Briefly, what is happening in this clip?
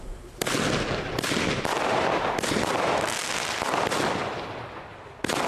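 Weco Red Star 4 firework battery firing shot after shot: about twenty sharp reports, each fading quickly.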